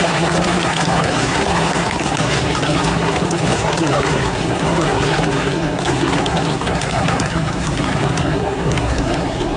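A steady low hum over the wash of river water against a rocky bank, with scattered small clicks.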